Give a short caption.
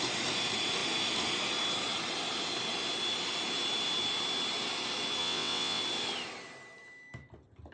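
Electric hand mixer running with its beaters in thick cake batter in a glass bowl, a steady high whine over the motor noise.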